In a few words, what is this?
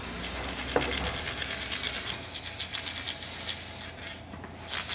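spray paint can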